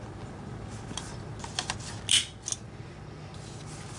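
A ring-bound planner being handled on a desk: one sharp click about halfway through, with a few faint ticks before it and a couple of lighter clicks just after.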